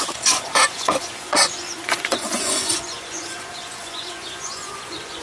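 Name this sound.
knife chopping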